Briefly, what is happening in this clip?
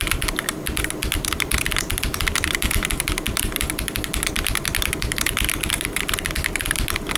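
Typing at normal speed on an Akko ACR Pro Alice Plus Alice-layout mechanical keyboard. It has stock Akko Crystal switches, a polycarbonate plate, gasket mounting and ASA-profile keycaps. The keystrokes come as a fast, continuous patter of clacks with a few brief pauses.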